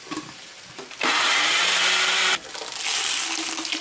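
Electric blender running for about a second and a half, grinding boiled beans with their broth, then cutting off suddenly. Afterwards the blended beans hit a hot clay cazuela and sizzle as they fry.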